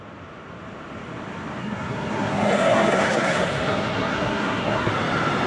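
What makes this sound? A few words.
freight train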